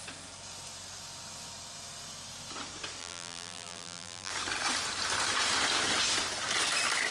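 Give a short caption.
Heavy equipment tearing down an old wood-frame house: irregular crashes of breaking timber and falling debris over a steady low hum.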